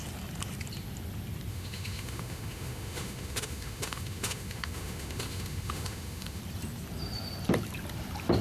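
Two sharp knocks a little under a second apart near the end, as gear is handled in a small fishing boat, over a steady low outdoor background with scattered faint clicks.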